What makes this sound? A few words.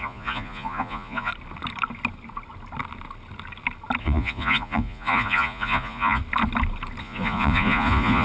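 kayak paddling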